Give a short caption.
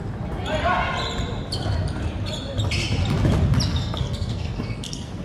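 Live basketball game sound in a gymnasium: a basketball bouncing on the wooden court amid players' and bench shouts and calls.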